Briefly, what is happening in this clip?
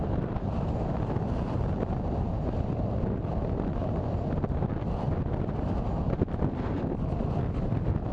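Air rushing past an onboard camera as an RC sailplane glides in low over the runway.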